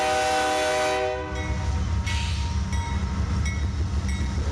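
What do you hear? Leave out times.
CSX freight diesel locomotives passing close by with a heavy engine rumble, sounding a multi-chime air horn in the grade-crossing pattern: long, long, short, long.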